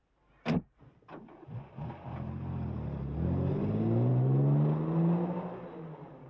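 A door slams shut with a sharp bang, then a lighter knock. A vintage saloon car's engine then pulls away, rising in pitch as it accelerates, and fades into the distance.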